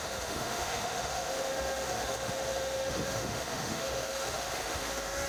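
Ridgid WD3050 3-gallon, 3.5-horsepower wet/dry shop vac running steadily: air rushing through the hose and nozzle, with a steady high motor whine over it.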